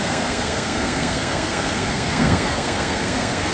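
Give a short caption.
Whitewater rapids of the creek below Yosemite Falls rushing over boulders.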